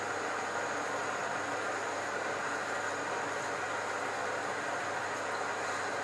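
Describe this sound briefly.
Metal lathe running under a boring cut: a boring bar feeding into the bore of a turned metal boss. A steady machine hum and cutting noise at an even level throughout.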